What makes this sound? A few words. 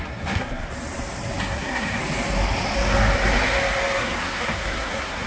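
bus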